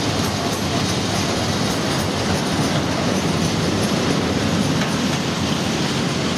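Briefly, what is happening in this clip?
Container flat wagons of a freight train rolling past, a steady noise of steel wheels running on rail.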